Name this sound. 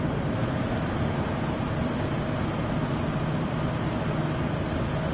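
freeway traffic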